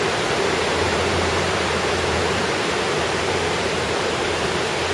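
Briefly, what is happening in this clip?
Steady, even hiss of open-air background noise, with a faint low rumble that comes and goes.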